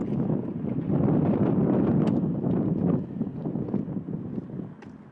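Wind buffeting the microphone, a rough low rumble that swells loudest in the middle and eases off near the end, with a few faint clicks.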